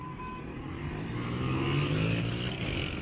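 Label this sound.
traffic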